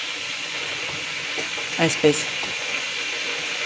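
Pot of soup simmering on the hob, a faint steady hiss of bubbling, with a short murmured word about two seconds in.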